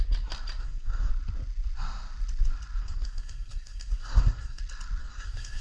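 Airsoft guns firing in rapid bursts of sharp ticks, near the start, through the middle and near the end, with a few dull thumps of movement and a low rumble on the microphone.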